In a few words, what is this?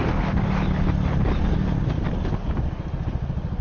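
motorcycle engine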